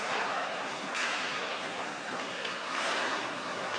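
Ice hockey play: skate blades scraping across the ice in swells, with several sharp clacks of sticks and puck.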